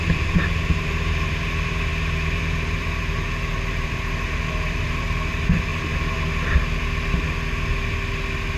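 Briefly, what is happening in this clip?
Steady drone of a light single-engine propeller airplane's engine and propeller, heard inside the cabin in flight.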